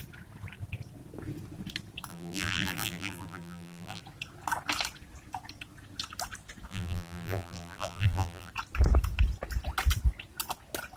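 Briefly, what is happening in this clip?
A group of pond fish feeding at the water surface, their mouths slurping and smacking at the water in a steady, irregular patter of small wet pops and clicks.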